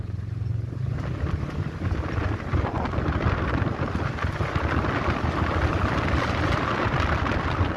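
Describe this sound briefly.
Polaris RZR side-by-side's engine running steadily under way on a dirt trail.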